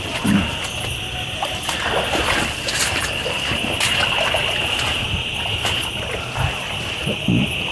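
Footsteps and rustling as people push through tall grass, with a few soft footfalls. Behind them, a steady high-pitched chirring of night insects.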